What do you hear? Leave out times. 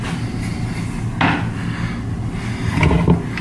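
Scattered clicks and knocks of kitchen handling.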